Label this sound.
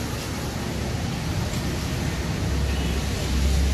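vehicle engine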